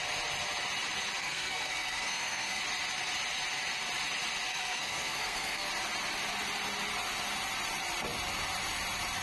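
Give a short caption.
Vertical band sawmill running steadily, its band blade sawing red meranti timber on the carriage: an even, unbroken machine whine and cutting noise.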